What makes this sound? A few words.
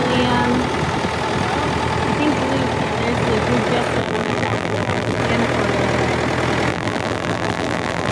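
tractor engine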